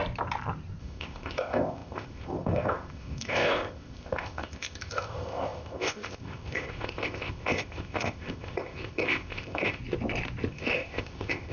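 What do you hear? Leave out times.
Close-miked chewing and biting of chocolate cake, many short clicks and crunches throughout, with sips of chocolate milk through a straw.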